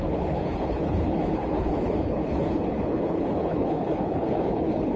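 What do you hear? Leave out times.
Interior noise of an MBTA Orange Line Hawker Siddeley 01200-series subway car under way: a loud, steady rumble of wheels on rail, with a faint steady hum running through it.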